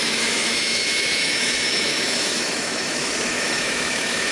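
Radio-controlled scale model Bell 47 helicopter running on the ground, its engine and main rotor giving a steady whine over a rushing hiss.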